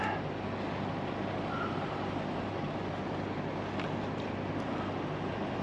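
Diesel truck idling: a steady low hum under an even rushing noise.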